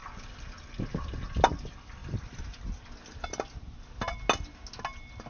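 Coolant dripping and trickling out of a GM LS-style engine's open water-pump ports into a drain pan, with a few sharp knocks and metal clinks from parts being handled.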